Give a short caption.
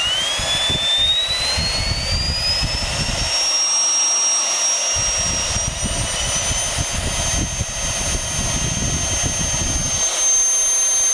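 Bare brushed vacuum cleaner motor run up on a variac.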